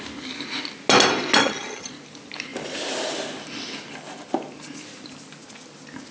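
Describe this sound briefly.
Fork and knife clinking and knocking on a plate as the plate with its cutlery is moved aside.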